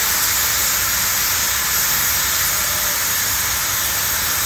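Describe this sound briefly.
Steam blowing off from the boiler of the Holt No. 111 steam traction engine.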